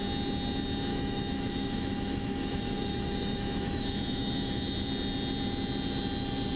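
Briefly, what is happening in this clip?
Boeing CH-47 Chinook heard from inside its cabin in flight: a loud, steady drone of the twin turbine engines and rotors with constant high whining tones over a rush of air through the open rear ramp.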